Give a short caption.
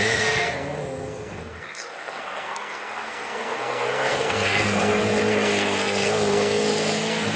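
Koenigsegg twin-turbo V8 revving hard as the car accelerates away, its pitch climbing steeply.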